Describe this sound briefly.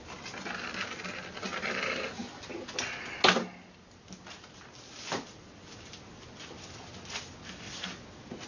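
Clear plastic film crinkling and rustling as hands pull it over a wooden cutting board and fold it around the edges.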